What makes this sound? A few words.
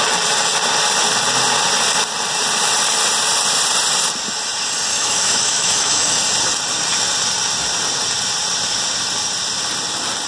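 spray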